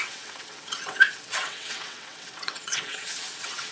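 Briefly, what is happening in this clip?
Beaten eggs sizzling faintly in hot oil in a metal wok, with a metal spatula scraping and tapping against the pan as they are stir-fried into dry scrambled egg.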